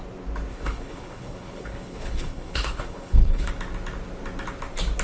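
Computer keyboard being typed on in irregular, scattered keystroke clicks, with a dull low thump about three and a half seconds in.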